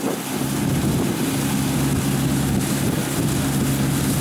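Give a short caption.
Combine harvester's diesel engine running steadily under load as it cuts lodged rice, a constant pitched drone.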